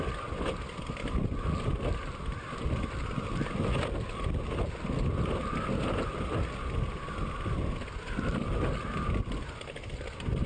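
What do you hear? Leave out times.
Wind buffeting the microphone of a camera drone in flight, a heavy rumbling rush, with the wavering whine of the drone's propeller motors running through it.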